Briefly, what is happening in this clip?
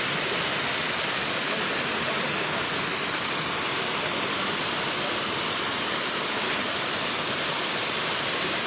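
Waterfall and stream rushing: a steady, even hiss of falling water.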